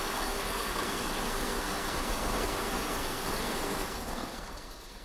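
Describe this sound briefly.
Electric angle grinder driving three ceiling-fan blades at full speed, running loud and steady. The owner puts the noise down to a worn grinder bearing.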